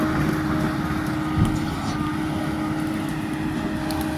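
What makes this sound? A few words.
excavator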